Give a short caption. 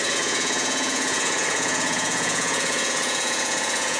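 Milling machine running its large cutter head across the deck of a cast-iron Ford Model A engine block, a decking pass to flatten the distorted surface. It makes a steady machine whine.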